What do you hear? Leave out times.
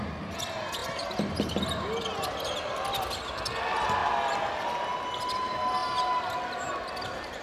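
Live basketball game sound: the ball bouncing on a hardwood court with repeated sharp knocks, shoes squeaking in short bursts, and players' and spectators' voices in a large hall.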